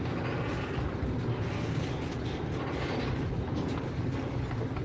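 Miniature zoo train running along its track, heard from the car just behind the locomotive: a steady low rumble and drone, with a few light clicks from the wheels.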